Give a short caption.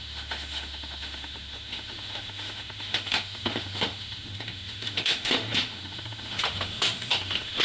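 Irregular plastic clicks, knocks and rattles as the plastic housing parts of a Hoover PurePower upright vacuum cleaner are handled and fitted back together by hand.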